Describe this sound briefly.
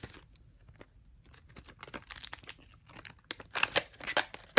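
Plastic clamshell VHS cases being handled and turned over.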